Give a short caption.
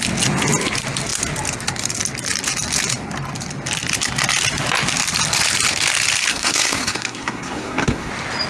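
Clear plastic shrink-wrap being torn and peeled off a cardboard phone box by hand, a dense crinkling crackle with sharp clicks.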